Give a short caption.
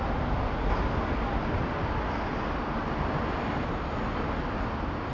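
Road and wind noise from a car driving in traffic, picked up by a camera mounted on the outside of the vehicle: a steady rushing noise over a low rumble.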